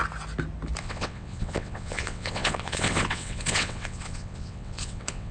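Thin plastic sleeve crinkling and rustling as a folding knife is handled and slid out of it, with scattered small clicks, busiest around two and a half to three and a half seconds in.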